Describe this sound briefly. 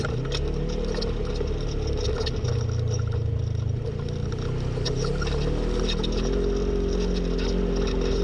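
Polaris RZR RS1 side-by-side driving along a dirt trail.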